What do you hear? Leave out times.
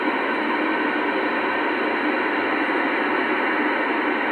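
Grundig CBH 2000 CB radio receiver hissing steadily through its loudspeaker on an empty channel with the squelch open: plain band noise with no station.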